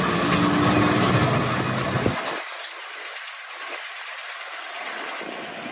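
Lathe running steadily with a boring bar through a Suzuki three-cylinder head's camshaft bores, boring them out to take new bushes. The machine hum cuts off suddenly about two and a half seconds in, leaving a fainter hiss.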